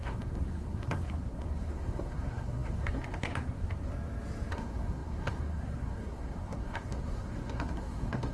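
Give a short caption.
Scattered computer keyboard and mouse clicks, a dozen or so at uneven intervals, over a faint steady hum.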